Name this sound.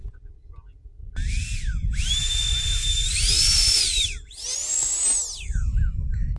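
ducted fan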